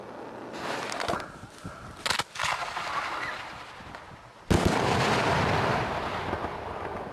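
Consumer aerial firework cake: a brief fuse hiss, then a quick cluster of sharp launch pops as the shells leave the tubes, and about two seconds later a loud boom as they burst overhead, with a long rolling echo that fades over a few seconds. A small crack sounds near the end.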